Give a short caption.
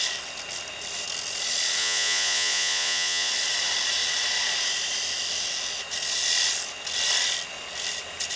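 Wood lathe spinning a holly pen blank while a hand-held turning tool cuts it, a rough hissing scrape of shavings coming off in long passes broken by several short pauses. A steady high whine runs beneath the cutting.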